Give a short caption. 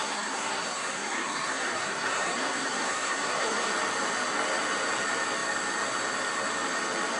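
Handheld butane canister torch: gas hisses from the nozzle.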